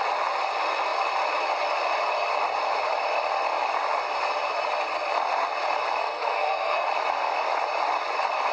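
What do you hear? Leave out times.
Continuous rattling and clattering noise of a quad bike (ATV) riding off-road, as picked up by a camera carried on the ride.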